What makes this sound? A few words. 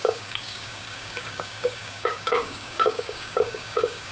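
frying paste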